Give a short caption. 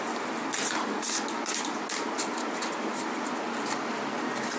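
A deck of tarot cards being shuffled by hand, faint, with scattered soft clicks and snaps of the cards.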